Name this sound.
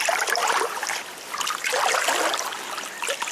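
water splashing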